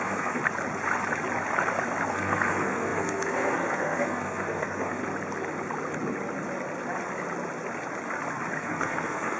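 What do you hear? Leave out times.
Wind noise on a bicycle-mounted camera's microphone while riding through floodwater, over a steady wash of water.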